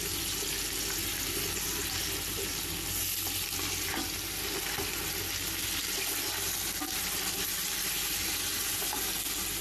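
Boiled chicken pieces and ginger-garlic paste sizzling as they fry in oil in a metal pot, stirred with a spatula that scrapes along the pot now and then.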